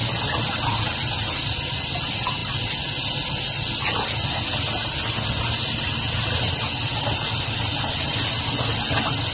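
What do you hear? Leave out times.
Water pouring steadily from a bath mixer tap into a filling bathtub, with a few brief knocks.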